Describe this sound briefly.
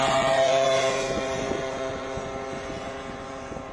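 Radio-controlled model airplane's engine passing overhead.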